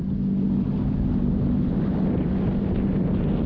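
Jet ski engine running steadily at speed, with wind buffeting the microphone and water spray hissing.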